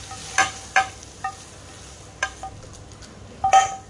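A spatula scraping and knocking against a nonstick frying pan as the thick, finished coconut modak mixture is scraped out onto a plate: about six sharp knocks, each followed by a brief metallic ring, the loudest near the end.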